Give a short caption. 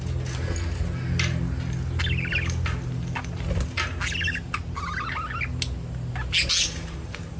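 Budgerigars chirping and chattering in short scattered calls.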